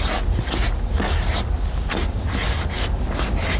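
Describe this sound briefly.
Marker pen writing on flip-chart paper: a run of short, irregular scratchy strokes as the letters are drawn.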